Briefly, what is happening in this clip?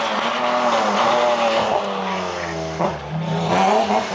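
Rally cars driving past one after another at racing speed. Their engines rev up hard and drop back again and again as they change gear.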